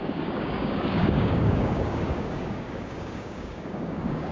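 Ocean surf washing in at the water's edge: two waves swell up and break, the second and louder one near the end.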